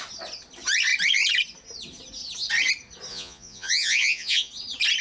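A flock of pet budgerigars and cockatiels chattering and chirping, a dense high warble that comes in loud bursts of a second or so, several times over.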